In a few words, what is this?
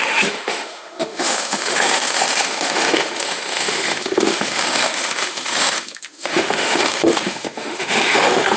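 packaging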